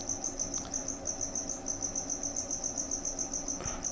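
A cricket chirping steadily, a fast, even pulse of high chirps about eight a second, over a faint low hum, with a few faint clicks.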